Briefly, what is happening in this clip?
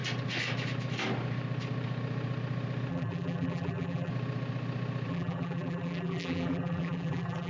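JCB telehandler's diesel engine idling steadily.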